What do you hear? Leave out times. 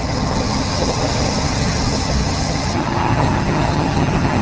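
Vehicle engines idling, a steady low drone that jumps abruptly in level several times as the shots change. One stretch has a loud rumble with a thin steady whine over it. Another is a steady rushing hiss, the water spraying from a sheared fire hydrant.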